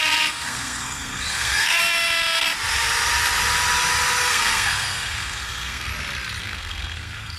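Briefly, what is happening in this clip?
Corded electric drill boring through a hardwood board.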